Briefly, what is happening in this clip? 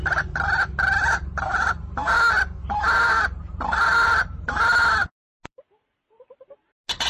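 White-breasted waterhen (ruak-ruak) calling loudly in a fast, even series of repeated harsh notes, played as a hunting lure call.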